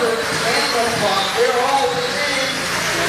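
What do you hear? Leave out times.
Several 1/10-scale electric RC sprint cars with 13.5-turn brushless motors racing together, their motor whines rising and falling over and over as they accelerate and ease off, over a haze of tyre and dirt noise.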